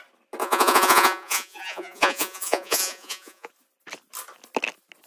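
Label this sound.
woodworking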